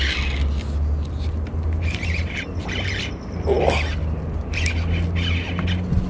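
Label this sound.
bird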